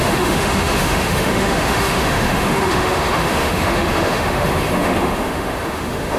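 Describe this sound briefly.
Empty coal hopper cars of a freight train rolling past, wheels clattering over the rail joints.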